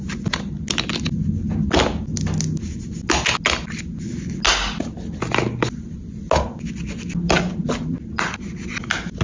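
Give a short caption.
Close-up handling of a padded makeup case and its contents.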